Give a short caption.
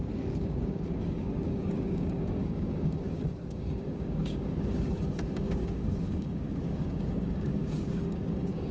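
Steady loud roar of an Airbus A320-216's CFM56 engines and the runway rumble heard inside the cabin during the landing roll, with the thrust reversers open.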